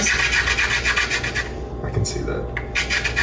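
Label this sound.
scraping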